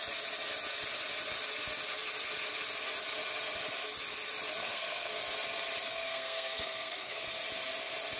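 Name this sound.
angle grinder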